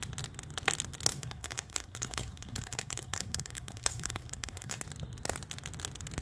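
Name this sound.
wood fire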